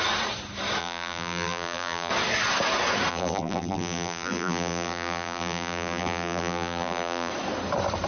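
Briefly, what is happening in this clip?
Sponge scrubbing powdered Comet cleanser over the oxidized old paint of a 1964 Ford F100.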